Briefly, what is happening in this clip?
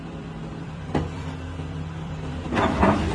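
Doosan DX225 excavator's diesel engine idling steadily.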